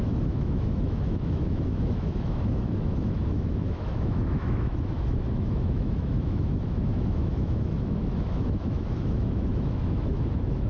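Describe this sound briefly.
Steady road noise of a car being driven: low tyre rumble and engine hum.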